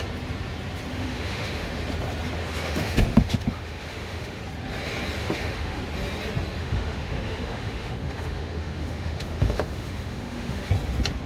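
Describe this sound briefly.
Scattered knocks and clatter from workers handling a metal seat frame, over a steady low rumble.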